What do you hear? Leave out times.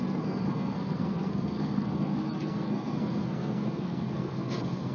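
Nissan Diesel FE6 six-cylinder diesel engine of a 1990 P-RM81G city bus running, heard from inside the cabin.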